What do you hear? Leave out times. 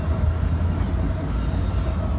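BNSF intermodal freight train of double-stack container well cars rolling past: a steady low rumble of wheels on rail, with thin, high wheel squeal coming and going over it.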